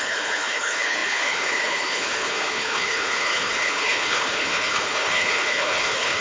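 Electric hand mixer whipping egg whites in a plastic bowl: a steady motor whine from the spinning beaters, which steps up to a higher speed about half a second in.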